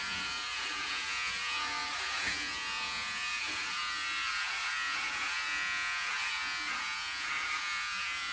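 Electric hair clippers buzzing steadily as they cut a man's hair.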